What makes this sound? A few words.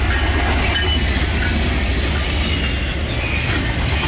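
freight train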